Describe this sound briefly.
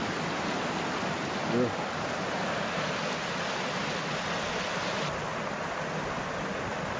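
Fast, swollen river water rushing and churning over rocks as white water: a loud, steady rush whose brighter, hissing part drops away and returns abruptly a few times.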